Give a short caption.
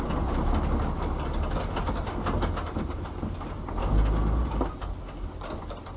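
An old Dodge truck's engine and drivetrain running as it drives along, with a steady low engine note and a whine that rises and falls with speed. The sound changes abruptly at a few points where the recording switches between cameras.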